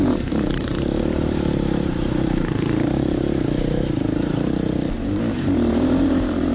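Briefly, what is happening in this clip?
Dirt bike engine heard up close from the rider's own bike, its revs rising and falling again and again as the throttle is worked along a narrow rocky trail, with scattered knocks and rattles from the bike.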